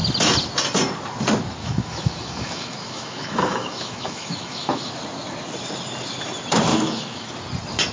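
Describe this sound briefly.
A refrigerator being moved on a hand truck, with scattered knocks and clunks of metal and the fridge's cabinet.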